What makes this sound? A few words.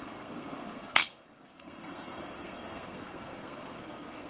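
stream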